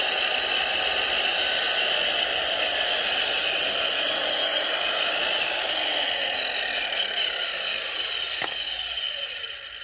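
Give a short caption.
DeWalt DWS780 sliding mitre saw motor whining up to speed and running through a cut in a painted pine board.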